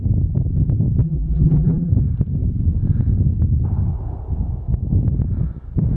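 Wind buffeting the microphone, with several faint, sharp cracks of distant gunfire scattered through it.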